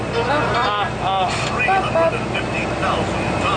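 Steady low drone of a bus running, heard from inside the cabin, under bursts of high-pitched voices.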